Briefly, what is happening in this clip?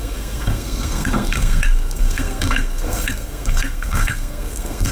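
Steel and glass bowls clinking and clanking against a steel plate as curries are served onto rice and mixed in by hand.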